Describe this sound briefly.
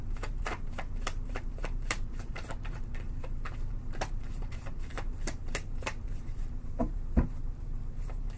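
Tarot deck being shuffled hand to hand.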